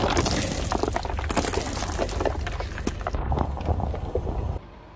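A car tyre rolling over and crushing brittle objects: a dense, loud run of cracking and crunching that starts suddenly and cuts off abruptly near the end.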